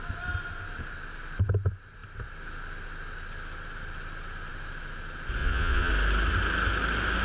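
Indoor racing go-kart running at speed, heard from a camera mounted on the kart: a steady motor note over rumble and vibration, with a few heavy knocks a little over a second in. From about five seconds in it gets louder and heavier.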